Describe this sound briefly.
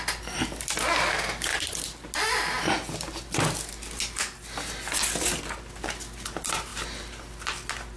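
Release paper crinkling and rustling as it is pressed over a flattened sheet of wax and peeled off.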